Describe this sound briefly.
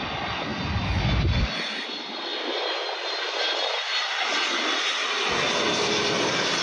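Jet airliner with its landing gear down passing low on final approach, its engine noise growing steadily louder as it nears, with a high whine over the noise in the first part.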